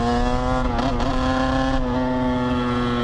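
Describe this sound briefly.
Kawasaki KX100 two-stroke single-cylinder dirt bike engine running while riding.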